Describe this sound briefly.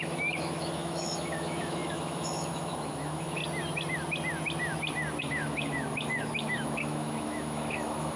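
Outdoor ambience of several birds singing and calling, with quick runs of chirping notes and a few buzzy trills, over a steady low hum.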